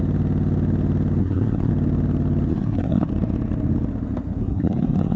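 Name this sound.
motorcycle engine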